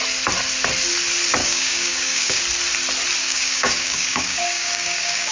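Mushrooms sizzling as they fry in oil in a pan, stirred with a wooden spatula that knocks against the pan about five times.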